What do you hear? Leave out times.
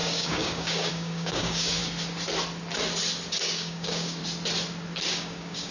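Short scraping and brushing strokes of painting tools on a canvas.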